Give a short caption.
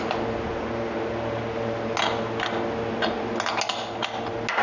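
Steel spanner clicking and clinking on the nuts and bolts of a steel bench bracket as the bolts are tightened by hand.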